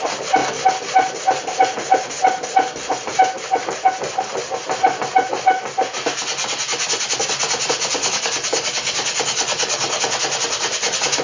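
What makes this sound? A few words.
sandpaper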